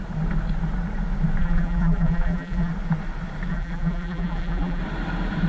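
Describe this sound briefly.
Toyota Land Cruiser 80 driving slowly over a muddy woodland track.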